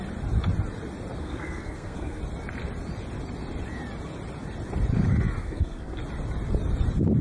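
Crows cawing a few times, over low gusts of wind on the microphone, the loudest gust near the end.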